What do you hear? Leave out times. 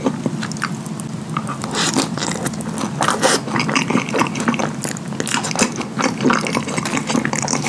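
Wet, sticky squelching and clicking of sauce-covered cheese fries being stirred and lifted with a metal fork, close to the microphone, in a dense run of small crackles and smacks.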